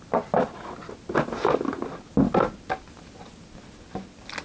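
My Little Pony collectible card game cards being handled and flipped through by hand: a string of short slides, taps and scrapes of card stock, with quieter gaps between them.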